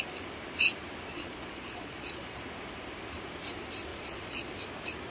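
Small bark-scraping knife being sharpened with a hand-held stone: about a dozen short scraping strokes at an uneven pace, the first the loudest, over the steady high drone of insects.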